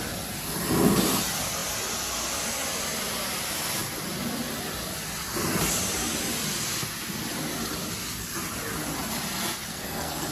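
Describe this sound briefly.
Carpet-cleaning extraction wand hissing with suction and spray as it is drawn across the carpet.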